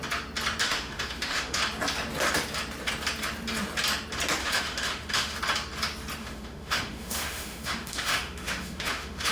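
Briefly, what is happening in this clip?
Small metal parts clicking and rattling against a metal cart frame as hardware is fitted by hand.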